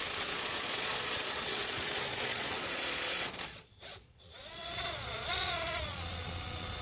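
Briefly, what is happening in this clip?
Cordless electric ratchet running on a 14 mm steering-knuckle bolt, backing it out. It runs in two long stretches with a brief stop between them.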